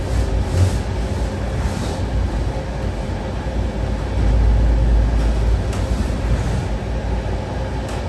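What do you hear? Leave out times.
Running noise of a moving train heard from inside the carriage.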